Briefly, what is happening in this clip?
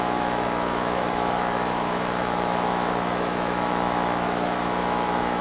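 Steady electrical mains hum over a layer of hiss: the background noise of the recording, with nothing else happening.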